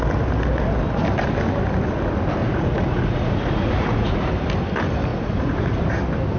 A group of young skaters try new tricks.
Zoom H4n
Lisboa, Portugal, 18 April 2016